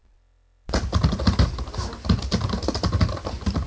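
Typing on a keyboard: quick, irregular key clicks that start about a second in.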